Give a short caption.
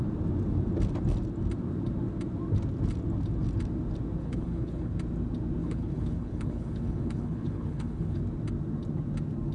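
Car driving, heard from inside the cabin: steady engine and tyre rumble on the road.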